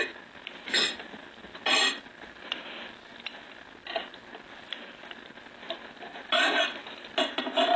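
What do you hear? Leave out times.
Kitchen knife scraping and tapping against a ceramic plate as a small fish is filleted. Scattered light clicks run throughout.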